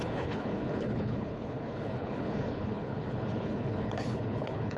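Steady road and tyre noise inside the cabin of a SsangYong Torres T7 4WD driving along a road. A few light clicks come near the end.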